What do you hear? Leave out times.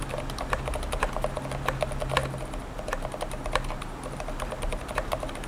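Continuous typing on a NINJA87 Alu XO aluminium tenkeyless mechanical keyboard fitted with Healios v2 silent linear switches, lubed with 205g0 and TX-filmed, and hybrid stabilizers lubed with 205g0 and dielectric grease: a dense, unbroken run of key clicks.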